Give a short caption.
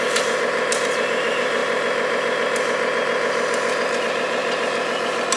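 Simulated diesel truck engine running from the sound system of a radio-controlled model truck, with the model machines working alongside.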